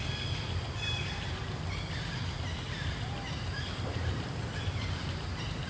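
Forest ambience: a steady low rumble with faint, brief bird chirps and whistles scattered through.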